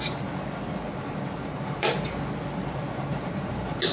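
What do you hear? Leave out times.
Metal ladle clinking and scraping in a metal karahi while mutton curry is served into a bowl.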